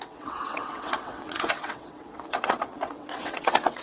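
Irregular sharp clicks and crackling rustles over a steady faint high hiss.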